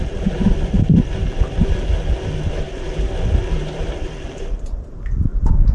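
Baitcasting reel being cranked in, a steady gear whir that stops suddenly about five seconds in, over low rumbling wind on the microphone.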